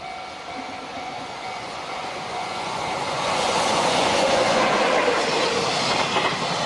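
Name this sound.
freight train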